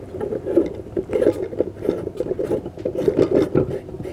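A compact fluorescent bulb being screwed by hand into a studio light's socket: irregular scraping and rubbing with small ticks as the threaded base turns, inside the light's metal reflector.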